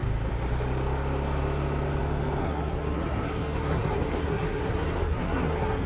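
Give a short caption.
Motorcycle engine running under way, heard from the bike itself. Its note shifts up and down several times with the throttle, over a steady rush of noise.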